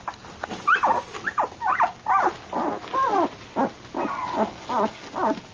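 Twelve-day-old Samoyed puppies whimpering and squeaking: a string of short, high cries that slide up and down in pitch, one after another. There is a sharp click about a third of half a second in.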